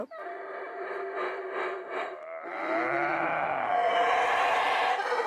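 Yucatán black howler monkey calling: loud, rough howls that swell into a long sustained stretch in the middle.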